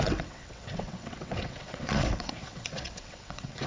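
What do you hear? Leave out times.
Cardboard box being opened by hand: the flaps scrape and rustle.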